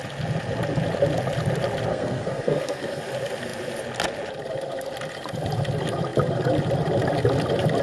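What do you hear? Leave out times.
Underwater sound on a scuba dive.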